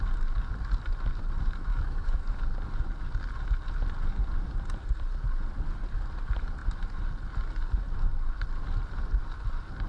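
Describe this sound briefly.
Mountain bike riding a rough, frozen, snowy forest track, with heavy wind buffeting on the handlebar camera's microphone and the rattle of the bike.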